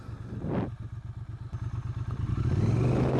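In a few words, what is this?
motorcycle engine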